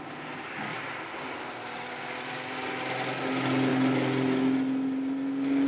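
A car engine drawing nearer, growing louder over several seconds, its pitch rising slightly toward the end.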